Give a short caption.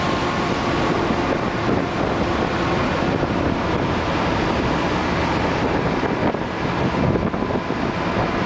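Gale-force wind blasting across a cargo ship's open deck and buffeting the microphone, over the rush of heavy seas breaking along the hull in a storm.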